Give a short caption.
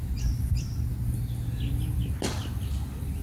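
Open-air ambience.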